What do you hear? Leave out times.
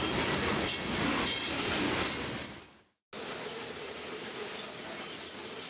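Freight train of covered hopper cars rolling past on the rails, the wheels clacking and grinding.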